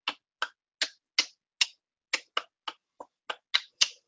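Hand percussion struck in a steady beat, sharp clicking strikes about three a second, each with a short ring.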